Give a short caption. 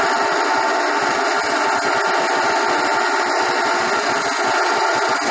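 Bosch abrasive chop saw cutting through steel bar, the disc grinding loudly and steadily under load.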